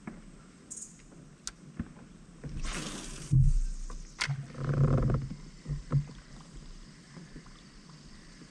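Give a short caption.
Handling noise in a kayak while fishing: a few light clicks.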